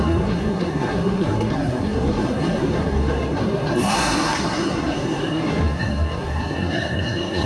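A diesel locomotive rolls slowly along jointed track with its engine running at a steady hum. There is a short hiss about three and a half seconds in, and a thin high squeal joins near the end.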